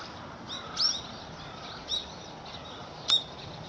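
Small birds chirping: a few short, sharp, high calls, the loudest about a second in, at about two seconds and near the end, over a steady outdoor background hiss.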